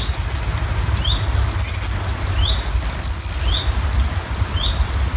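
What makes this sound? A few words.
insect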